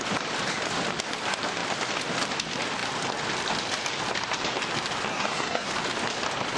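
Hail and heavy rain pelting down in a thunderstorm: a loud, steady hiss of rain dotted with many sharp ticks of hailstones striking.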